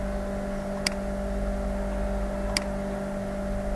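Two sharp computer-mouse clicks, about a second and a half apart, placing line endpoints in CAD software, over a steady low electrical hum.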